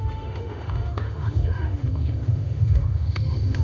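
Crowd of people chattering, with faint scattered voices and calls and a few short sharp ticks over a low rumble.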